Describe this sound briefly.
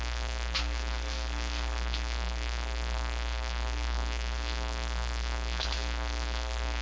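Steady electrical hum on the recording, with a few faint, scattered clicks and rustles.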